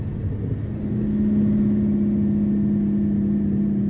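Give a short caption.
Motor vehicle heard from inside the cabin while driving: a steady engine and road rumble.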